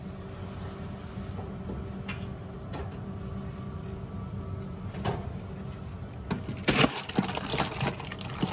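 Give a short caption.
Steady mechanical hum of kitchen equipment throughout.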